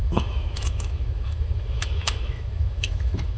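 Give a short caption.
Small screwdriver bit clicking and scraping in the handle screws of a Grayman SATU folding knife as they are driven in: about nine scattered sharp ticks with a few short scrapes, over a steady low hum.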